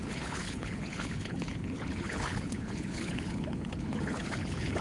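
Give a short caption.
Wind buffeting the microphone as a steady low rumble, with scattered small clicks and taps over it.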